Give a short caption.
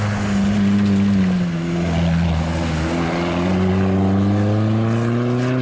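Rally car engine running hard under load.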